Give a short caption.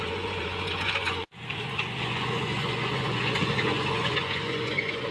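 John Deere tractor's diesel engine running steadily under load, driving a rotavator that churns and breaks up the soil.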